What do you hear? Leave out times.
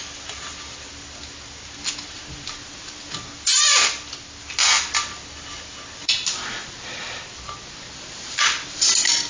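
Hands handling small metal parts and tools on a motorcycle: scattered clinks, clacks and short rattles at irregular moments.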